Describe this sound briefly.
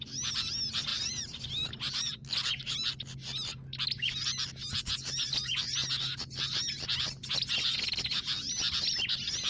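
Dense, noisy chorus of many small wild birds chirping and calling over each other in fast, high, repeated notes: a lure recording for attracting small birds.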